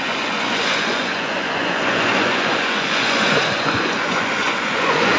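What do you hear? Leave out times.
Small lake waves breaking and washing up a sand beach, the noise rising and falling in slow surges.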